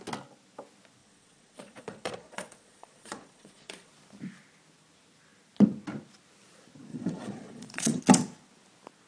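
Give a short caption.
Scattered handling noise: clicks, knocks and rustling as hands touch and move a bookshelf speaker cabinet and the camera.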